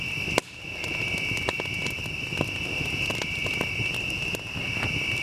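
Wood campfire crackling, with irregular sharp pops and one louder pop about three-quarters of half a second in, over a steady high-pitched buzz.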